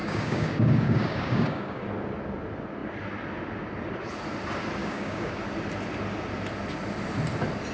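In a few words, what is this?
press brake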